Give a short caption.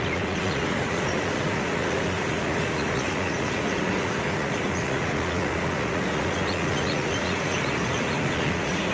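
Many herons calling at once from a crowded roosting colony, a dense, continuous chatter of short overlapping calls, over a steady mechanical hum.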